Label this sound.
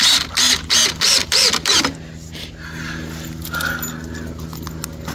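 cordless drill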